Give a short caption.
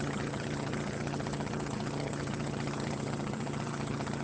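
Two Soundstream XXX 15-inch subwoofers playing a steady 30 Hz test tone at high power at a 1 ohm load, heard inside a sealed truck cab as a loud drone of stacked overtones.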